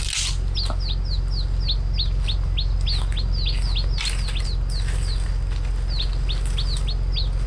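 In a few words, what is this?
snapping branches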